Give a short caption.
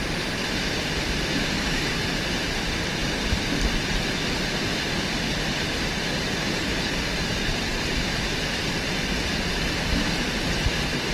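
Rushing whitewater of a mountain torrent pouring over and between boulders.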